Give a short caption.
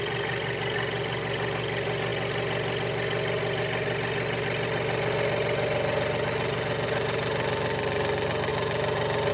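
Hegner Multicut 2S scroll saw running steadily, its blade stroking up and down as it cuts through a thin piece of wood.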